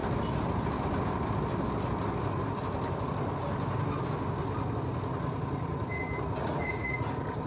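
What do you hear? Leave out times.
Steady running noise of a passenger tricycle on the move: a constant hum with a steady whine and road rumble.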